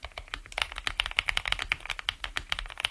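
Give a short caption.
Typing on a Keychron Q3 aluminium mechanical keyboard with lubed and filmed Akko CS Crystal linear switches and PBT cherry-profile keycaps.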